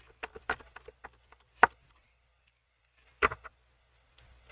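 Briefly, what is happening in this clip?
Scattered light clicks and knocks of plastic and metal parts of a Corsair iCUE H100i Elite liquid cooler being handled: fans, radiator, screws and the pump head with its cables.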